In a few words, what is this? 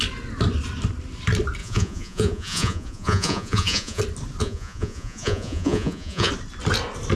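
mortar and pestle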